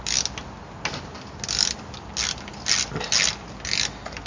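Ratchet handle on a 16 mm spark plug socket, clicking in short bursts, about seven in all, as it is swung back and forth to unscrew a spark plug from a VW 1.2 three-cylinder engine.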